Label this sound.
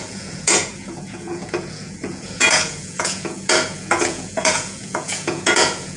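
stirring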